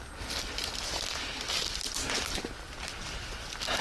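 Footsteps crunching over dry pine needles and twigs on the forest floor: a string of irregular snaps and crackles.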